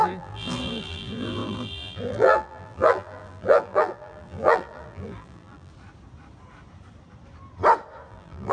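German shepherd barking at a cat: about nine short, sharp barks in loose bunches, with a pause of about two seconds before the last two. About half a second in, a drawn-out hiss lasting about a second and a half sounds between the barks.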